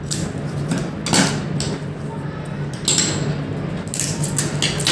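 Small scissors snipping through paper: a few separate sharp snips, the loudest about a second in, then a quick cluster of clicks and taps near the end as the scissors are put down on the tabletop.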